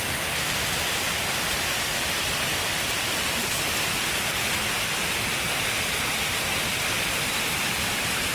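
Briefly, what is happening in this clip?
Waterfall's steady rush of falling water, unchanging throughout.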